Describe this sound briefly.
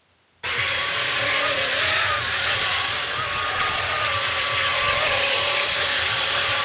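Radio-controlled jet boat's brushless electric motor and Graupner jet drive running at speed over rough water: a steady whine over the rush of water, wavering in pitch a few times with the throttle.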